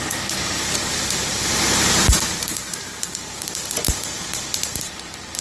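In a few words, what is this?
frying oil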